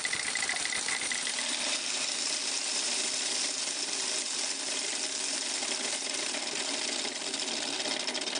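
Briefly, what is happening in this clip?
Electric coin counter running through a batch of quarters.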